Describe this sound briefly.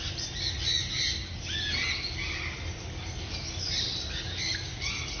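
Many caged birds, parrots among them, squawking and chirping over each other, one call on top of the next.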